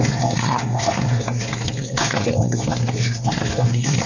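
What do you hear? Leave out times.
Tap water running and splashing over vegetables in a basin while hands rub a red onion clean under the stream, with many small splashes and drips throughout.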